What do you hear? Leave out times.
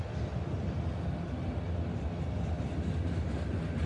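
Freight cars of a passing train rolling by on the rails close at hand: a loud, steady rumble of wheels on track.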